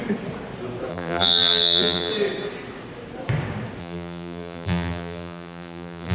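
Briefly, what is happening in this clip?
A volleyball rally in a large gym.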